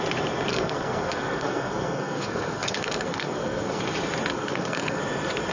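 A paper packet of instant coffee being poured into silicone cups, its crinkles and light ticks sounding over a steady hiss, with a cluster of louder crinkles a little after two and a half seconds in. The hiss cuts off suddenly at the end.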